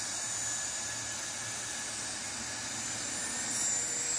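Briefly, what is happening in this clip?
Cessna 510 Citation Mustang's twin Pratt & Whitney Canada PW615F turbofans running at taxi power as the light jet taxis past: a steady jet whine with high tones that drift slowly in pitch.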